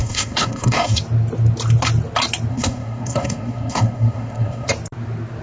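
Wet, spluttering diarrhea farts: a loud splat at the start, then irregular sharp crackles and pops, over a low steady hum.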